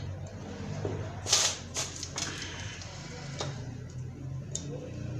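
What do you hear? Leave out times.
Socket wrench working the bolts on an aluminium A245E automatic transmission housing: a few scattered metal clicks and clinks.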